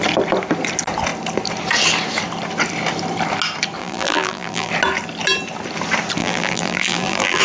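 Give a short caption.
Eating at the table: scattered clicks of chopsticks and a spoon against porcelain bowls and a stainless steel stew pot, with soft chewing between them.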